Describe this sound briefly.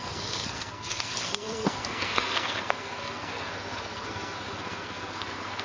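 Lure cast and retrieved with a spinning rod and reel.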